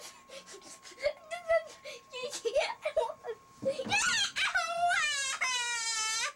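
A young boy's voice: short grunts and broken vocal sounds, then one long, high-pitched cry about five seconds in, as he tumbles headfirst out of a clothes dryer drum onto the floor.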